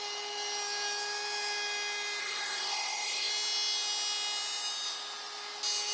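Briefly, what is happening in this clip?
Compact trim router running at speed with a steady high whine, its bit cutting a round-over along the edge of the passive-radiator hole in a plywood panel.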